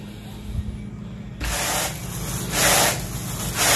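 Carpet grooming rake dragged through carpet pile, a rubbing noise with each stroke. A quiet spell comes first, then a longer stroke, then two louder strokes about a second apart near the end.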